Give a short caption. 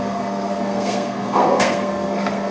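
Steady electrical hum.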